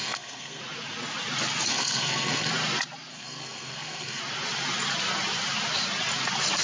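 Steady background hum and hiss with a thin, constant high-pitched tone. Two sharp clicks, about half a second in and about three seconds in, each cut the background down suddenly before it slowly builds back.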